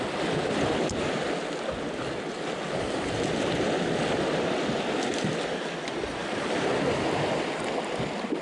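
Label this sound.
ocean waves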